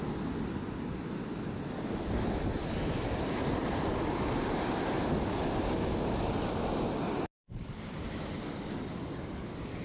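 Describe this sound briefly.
Ocean surf breaking and washing up a sandy beach, a steady rushing wash, with wind buffeting the microphone.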